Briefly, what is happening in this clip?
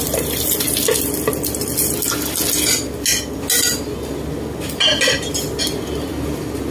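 Cooking utensils tapping and clinking against a non-stick frying pan and a ceramic bowl while beaten egg is poured in and fried.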